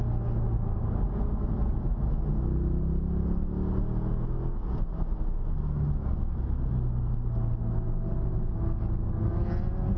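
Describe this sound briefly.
A C5 Corvette's V8 engine heard from inside the cabin while it is driven hard on a race track. The revs climb several times under acceleration and drop back in between, over a steady rumble of road and wind noise.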